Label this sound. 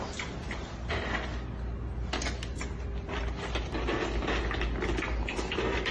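dog kibble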